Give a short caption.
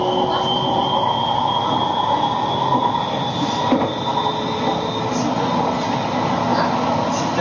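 Modern electric tram running fast on rails: steady rolling and running noise with the whine of its electric traction drive.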